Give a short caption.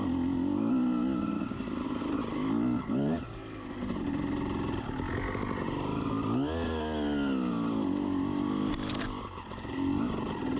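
Honda CR250R's two-stroke single-cylinder engine being ridden hard off-road, its pitch rising and falling again and again as the throttle is opened and shut.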